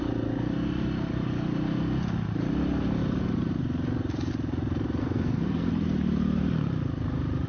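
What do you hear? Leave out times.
Dirt bike engine revving up and down again and again in short throttle bursts, the pitch rising and falling as the bike is worked over a rocky trail section.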